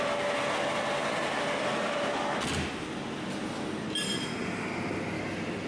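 Millers Vanguard rotisserie oven's glass door being opened by hand: a rushing, scraping noise for about three seconds ends in a single sharp thud. A brief ringing tone follows about a second and a half later, over the steady hum of the oven's fan.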